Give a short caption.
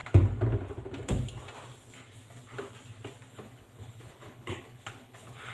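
Household cleaning and handling noises: rustling and light clicks and knocks.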